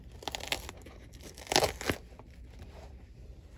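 Dry, crackling tearing of old boot-bottom filler and sole debris being pulled away from around the steel shank, in two bursts: a shorter one about half a second in and a louder one near the middle.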